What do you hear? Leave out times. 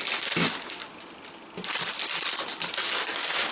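Thin plastic bag crinkling and rustling, mixed with small clicks of plastic parts, as a power cord and a plug adapter are unwrapped and handled.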